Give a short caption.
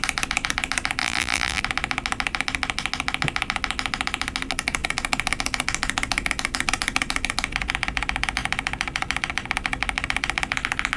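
Rapid typing on a mechanical keyboard fitted with linear switches: a dense, steady run of key clacks. The switches change between takes, among them unlubed Cow POM linears and lubed NK Cream linears.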